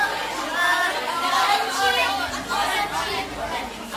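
Overlapping voices of several people talking at once: classroom chatter, with one woman's voice close by.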